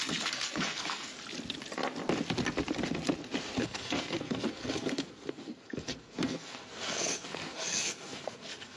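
Freshly landed trout thrashing and splashing in a landing net beside a kayak, with many irregular sharp knocks and clatter as the net and rod are handled.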